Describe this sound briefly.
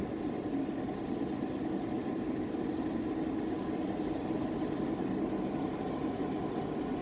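Steady road noise heard from inside a moving car: engine and tyre drone with a faint steady whine.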